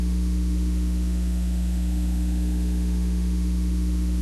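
Steady low electrical hum with an even hiss and nothing else: the blank soundtrack of a silent newsreel transfer.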